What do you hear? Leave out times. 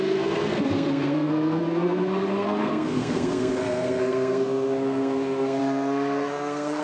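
Sports car engines accelerating hard through the gears, the engine pitch climbing and falling back sharply at each upshift, several times over.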